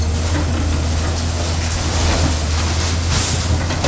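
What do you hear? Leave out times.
Hydraulic excavator's diesel engine running steadily while the machine tears down a building.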